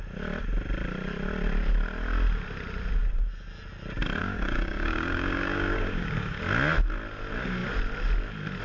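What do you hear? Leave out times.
Motocross bike engine racing around a dirt track, its pitch climbing and dropping over and over as the throttle is opened and chopped through jumps and corners. The sound is heard from a helmet camera, with a heavy low rumble of wind buffeting the microphone.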